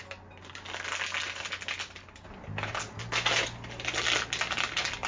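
Small paper and plastic toy packaging being crinkled and torn open by hand, a run of dense crackling that grows busier and louder about halfway through.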